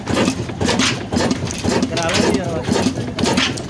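Men talking over a large horizontal single-cylinder 'Super Modern' oil engine with twin spoked flywheels running, with knocks heard beneath the voices.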